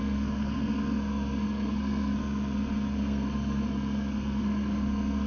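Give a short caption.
Single-engine light aircraft's piston engine and propeller droning steadily at cruise power, heard from inside the cabin.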